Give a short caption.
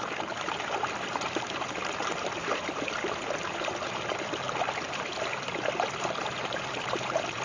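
Shallow forest stream spilling over a fallen log into a small pool, a steady babbling, splashing flow.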